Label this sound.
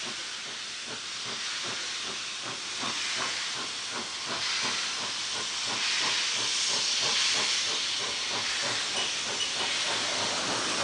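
steam locomotive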